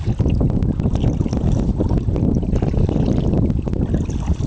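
Wind buffeting the microphone out on open water: a loud, continuous low rumble that gusts and flutters.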